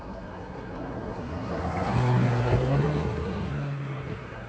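A motor vehicle passing close by: its engine hum and rolling noise swell to a peak a little past halfway, then fade.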